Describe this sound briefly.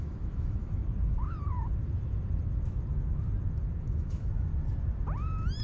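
Kitten meowing.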